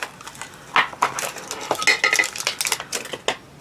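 Plastic packaging of a small MP3 player being opened by hand: a run of sharp clicks, taps and plastic rattles, with a brief squeak about two seconds in.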